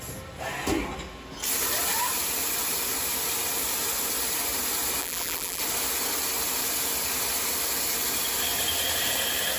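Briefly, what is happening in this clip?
CNC lathe machining a part.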